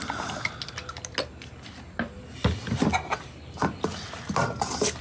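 A metal utensil tossing shredded romaine lettuce in a stainless steel mixing bowl: irregular light clicks and taps of metal on metal.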